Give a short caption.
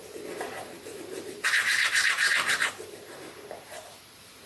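Manual toothbrush scrubbing teeth: a soft, scratchy back-and-forth brushing.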